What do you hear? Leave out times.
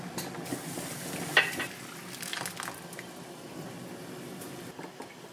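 A wooden spatula stirring and scraping strawberries in a glass bowl, with repeated clinks and knocks of glassware and dishes.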